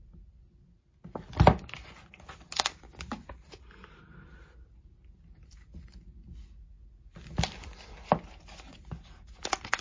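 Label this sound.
paper pages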